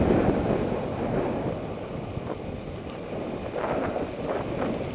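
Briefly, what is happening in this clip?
Wind buffeting the microphone of a pole-mounted camera, with longboard wheels rolling on the asphalt of a downhill path.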